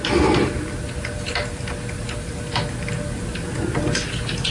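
Scattered faint, irregular clicks of a nozzle being screwed by hand into a 3D printer's hot end, over the steady faint hum of the printer's hot-end fan.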